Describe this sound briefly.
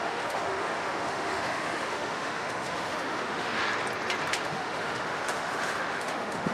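Steady rain falling, a continuous even hiss.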